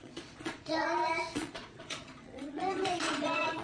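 A few short clinks and taps of metal kitchen utensils against dishes, heard between a young child's speech.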